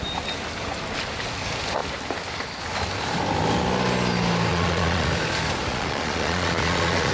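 Mercedes-Benz GLC SUV's engine running as it creeps over rough off-road ground, the engine note rising and falling about three and a half seconds in as it takes a bank, with a few sharp clicks along the way.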